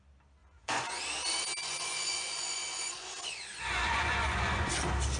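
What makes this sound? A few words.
miter saw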